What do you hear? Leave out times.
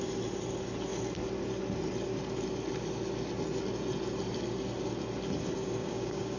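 AquaC Remora hang-on-back protein skimmer running: a steady pump hum with water bubbling and trickling through the skimmer's bubble box.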